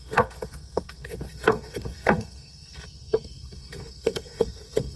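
Machete blade striking a thin bamboo stick as it is trimmed: three sharp chops in the first two and a half seconds with lighter taps between, then a pause and a few faint taps near the end. A steady high insect buzz runs underneath.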